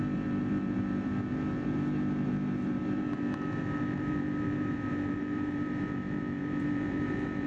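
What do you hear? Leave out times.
Airbus A330 jet engines heard from inside the cabin during the climb after takeoff.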